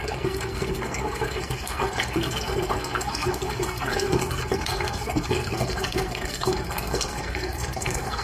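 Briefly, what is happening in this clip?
Berry juice pouring in a steady stream through a plastic funnel into a glass gallon jug, splashing into the liquid already inside.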